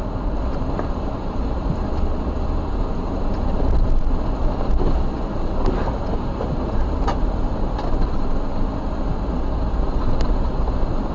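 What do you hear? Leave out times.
Jeep engine running at low speed as it crawls over a rough forest trail, a steady low rumble with scattered knocks and rattles.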